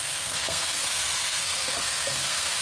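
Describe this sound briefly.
Thick onion-tomato masala sizzling in a wok over a gas flame.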